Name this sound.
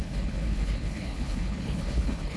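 freight train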